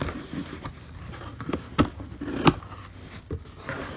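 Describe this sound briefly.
Cardboard shipping box being opened by hand: flaps pulled apart with tearing and scraping, and several sharp cardboard snaps.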